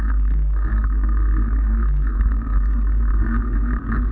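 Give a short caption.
Steady wind buffeting and road-tyre noise on a handlebar-mounted camera's microphone while riding a bicycle on asphalt.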